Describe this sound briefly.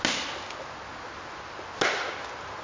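Baseball bat smashing fruit and objects set on a wooden tree stump.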